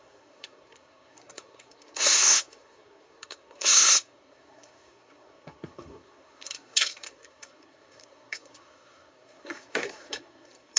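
A small cordless impact driver runs twice in short half-second bursts, about a second and a half apart, backing out screws from a vacuum cleaner's plastic housing. Light clicks and knocks of plastic parts being handled follow.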